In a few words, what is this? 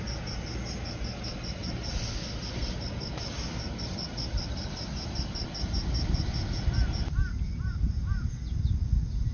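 insect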